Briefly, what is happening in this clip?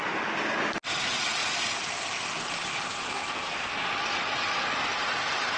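Wind rushing over a handlebar-mounted action-camera microphone, with tyre noise on the road, on a moving road bike.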